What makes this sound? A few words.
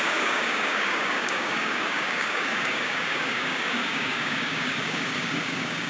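noise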